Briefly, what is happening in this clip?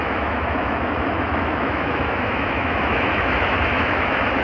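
Union Pacific manifest freight train rolling past, a steady noise of steel wheels on rails.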